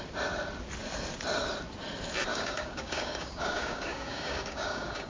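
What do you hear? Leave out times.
A mountain biker breathing hard and fast in repeated gasps, from the effort of pedalling up a steep technical climb.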